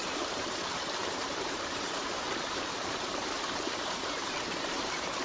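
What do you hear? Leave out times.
Steady rushing of a stream of running water.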